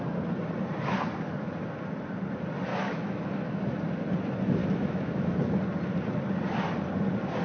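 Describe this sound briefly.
Car driving along a road, heard from inside the cabin: a steady low engine and tyre rumble.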